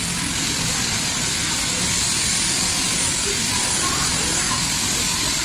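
Electric sheep-shearing handpiece on an overhead-drive shearing plant running steadily as it cuts through the fleece: a continuous high-pitched hiss and whirr.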